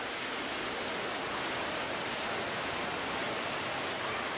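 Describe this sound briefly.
Steady rushing roar of breaking ocean surf.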